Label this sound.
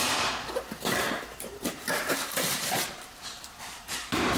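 power tool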